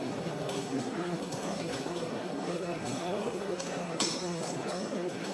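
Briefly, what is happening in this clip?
Steady roar of a glassblowing hot shop, the gas-fired glory hole and ventilation running, as a piece on a blowpipe is reheated in the glory hole.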